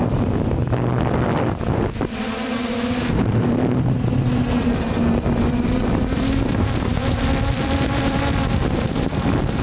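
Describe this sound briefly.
Multirotor drone's electric motors and propellers buzzing steadily, the hum shifting in pitch now and then, with wind rushing over the onboard camera's microphone.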